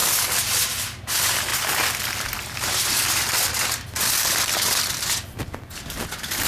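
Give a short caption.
Aluminium foil crinkling and crumpling as it is pulled over a glass baking dish and pressed and folded down around the edges, in rustling spells with brief pauses between them.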